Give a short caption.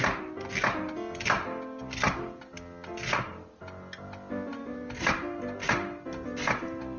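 Kitchen knife chopping an onion on a wooden cutting board.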